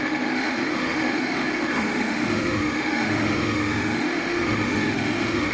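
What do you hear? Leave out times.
Small milling machine running steadily, its spindle driving a homemade hardened drill-rod cutter that cuts the teeth of a small 14-tooth helical gear.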